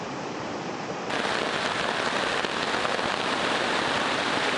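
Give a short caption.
Heavy rain falling steadily. It is heard as three spliced stretches.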